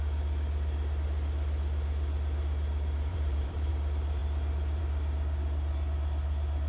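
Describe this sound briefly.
A diesel-electric locomotive stands at the platform with its engine running in a loud, steady low hum.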